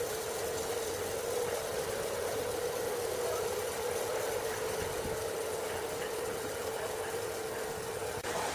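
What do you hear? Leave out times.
Large horizontal log band sawmill running: a steady mechanical hum with several held tones, changing abruptly in character a few times.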